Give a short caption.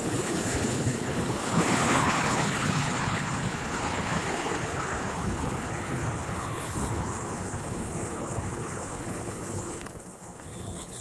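Kawasaki T-4 jet trainers passing low overhead one after another on landing approach.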